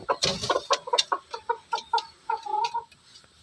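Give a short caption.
Junglefowl clucking, a bantam × Sumatran red junglefowl cross rooster with a red junglefowl hen.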